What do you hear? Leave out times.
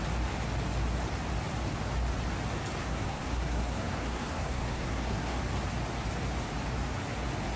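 Heavy rain pouring steadily onto paving, roofs and leaves, an even hiss with no change.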